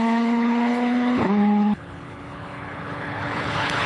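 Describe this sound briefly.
Rally cars at full stage speed, one after another: high-revving engines climbing through the gears and dropping sharply as they lift and brake, with stretches of tyre and road noise.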